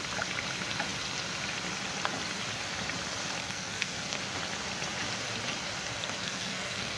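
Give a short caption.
Hot oil sizzling steadily around purple yam fritters deep-frying in a pan, a dense patter of tiny crackles as the fritters turn golden.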